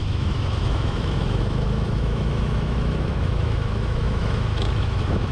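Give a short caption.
Motor scooter engine running at steady riding speed, with wind rumbling on the handlebar-mounted microphone.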